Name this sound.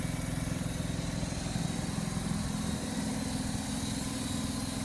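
tractor engine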